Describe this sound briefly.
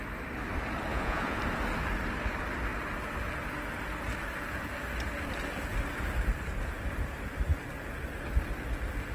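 Wind rushing over the microphone of a moving e-bike, with steady road and tyre noise and a faint whine that rises and falls.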